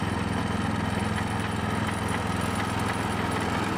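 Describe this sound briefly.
Small engine of a ride-on miniature railway locomotive running steadily as it hauls a long train of flatcars, growing louder as it draws near.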